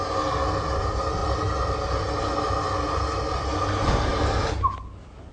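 Handheld gas blowtorch running with a steady hiss as it lights kerosene squirted into a waste oil burner. The torch cuts off just under five seconds in with a short chirp.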